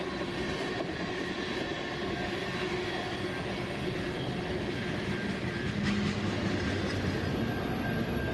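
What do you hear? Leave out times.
A Canadian National freight train led by an SD70M-2 diesel locomotive sounds its air horn in three long blasts.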